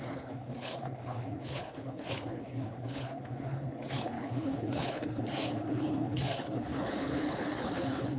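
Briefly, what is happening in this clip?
Cricut Maker 3 cutting machine running its knife blade through 2 mm heavy chipboard: a steady motor hum under a dry rasping of the blade dragging through the board, with frequent short ticks as the carriage and blade housing move and turn. It is one of many shallow passes needed to cut through the thick board.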